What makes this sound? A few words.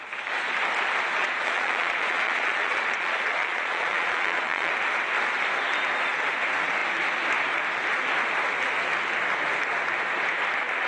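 audience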